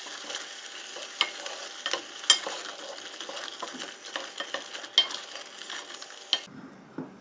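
Wooden spoon stirring a thick, simmering mushroom soy-milk soup in a pot, with a steady bubbling sizzle and scattered clicks of the spoon against the pot as the soup is reduced to thicken. The stirring and simmer stop about six and a half seconds in.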